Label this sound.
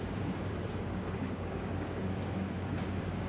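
passenger train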